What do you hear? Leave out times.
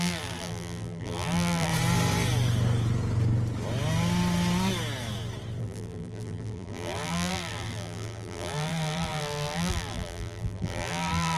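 A two-stroke chainsaw running and revved up and down in about a dozen short bursts, its pitch rising and falling back each time.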